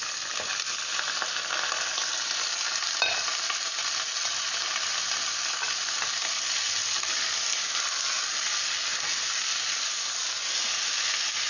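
Raw mutton pieces sizzling in hot oil in an aluminium pressure cooker, stirred with a wooden spoon as the meat is fried. A single knock about three seconds in.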